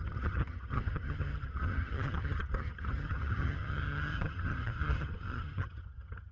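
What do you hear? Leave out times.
Enduro dirt bike engine revving hard under load on a steep climb over leaf-covered forest ground, its pitch rising and falling with the throttle, with sharp knocks from the bike.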